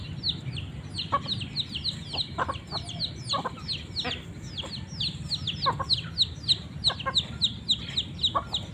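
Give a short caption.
A flock of young chickens peeping continuously while they feed.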